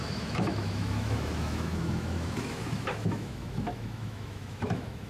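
About five sharp metallic clinks and knocks of hand tools working at the electric motor mounting of a rotary screw compressor, over a low steady hum.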